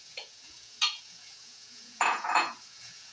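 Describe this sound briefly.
Raw meat scraped from a metal bowl into a frying pan with a wooden spoon and stirred in: a few clatters and knocks of bowl and spoon against the pan.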